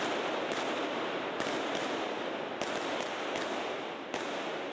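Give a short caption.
Rapid gunfire from prop guns firing blanks, many shots in quick succession echoing between city buildings.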